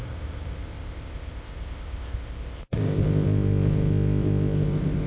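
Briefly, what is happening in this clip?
Steady low rumble of engine and road noise heard inside a moving van's cabin.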